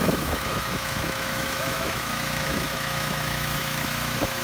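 Pressure washer running steadily while its foam cannon sprays soap foam, a constant drone with the hiss of the spray over it. A single sharp click about four and a half seconds in.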